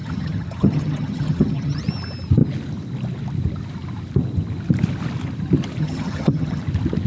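Aerial firework shells bursting: about eight booms at uneven intervals over a steady rumble of wind on the microphone, with a brief high whistle about two seconds in.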